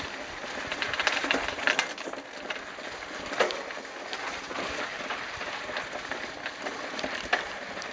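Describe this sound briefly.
Mountain bike tyres rolling over sand and gravel, a continuous crunching crackle dense with small clicks and knocks as the bike rattles over stones.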